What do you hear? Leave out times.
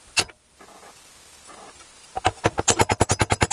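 Metal engine parts being handled on a workbench: clinks and knocks as a bearing and shaft are fitted into an aluminium crankcase cover and the cover is moved.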